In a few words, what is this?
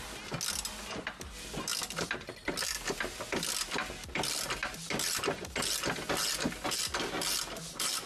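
ratchet wrench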